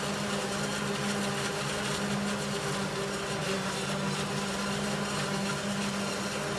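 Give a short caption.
Türk Fiat 480 tractor's diesel engine running steadily under load while powering a Çelmak maize silage harvester, with the whirring of the harvester's cutting and chopping gear mixed in as it takes in standing corn stalks.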